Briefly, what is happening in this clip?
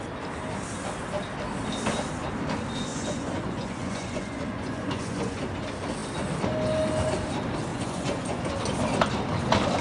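Narrow-gauge Wren class steam locomotive and its open carriages running, heard loud and close from aboard the train.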